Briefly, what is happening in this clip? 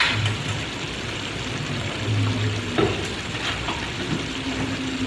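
Minced meat sizzling steadily in a frying pan as it is stirred with a wooden spoon. A few sharp knocks against the cookware cut through the sizzle.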